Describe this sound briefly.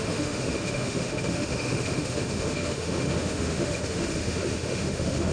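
Maize sheller driven by a small stationary engine, running steadily with an even mechanical drone.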